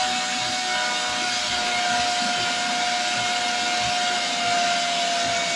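An electric motor running steadily: a rushing, airy noise with one steady whine that sinks very slightly in pitch.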